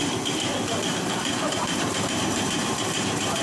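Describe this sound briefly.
Bread snack food machine running steadily: a continuous mechanical clatter of rapid ticks over a steady motor whine.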